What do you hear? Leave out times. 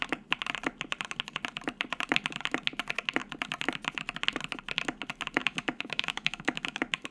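Fast, continuous typing on a KBDfans D84 75% gasket-mount mechanical keyboard with stock Water King switches on its aluminium plate, PBT keycaps and plate foam only: a dense run of keystroke clacks.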